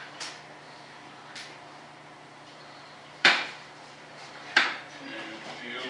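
Small tools and parts being handled on a workbench: a few light clicks, then two sharp knocks a little over a second apart, the loudest sounds here.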